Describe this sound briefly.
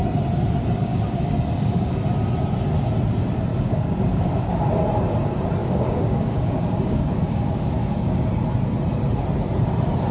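Washington Metro train running above ground, heard from inside the car.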